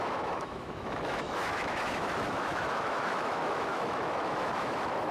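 Steady rushing wind noise on the microphone of a motorcycle moving at road speed, with the bike's running mixed in beneath it.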